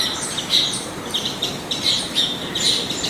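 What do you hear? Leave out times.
Indian silverbills (white-throated munias) chirping: quick, high, short twittering notes that come almost without a break and often overlap, as from several birds at once.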